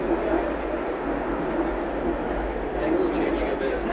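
Funicular railway car running along its steep track: a steady rumble of wheels on rails, with voices in the background.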